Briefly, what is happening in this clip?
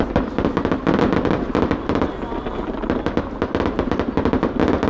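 Starmine fireworks barrage.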